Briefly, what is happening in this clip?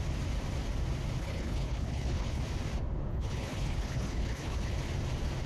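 Heavy rain drumming on a semi-truck's windshield and cab over the steady rumble of the truck's engine and tyres on the wet highway, heard from inside the cab.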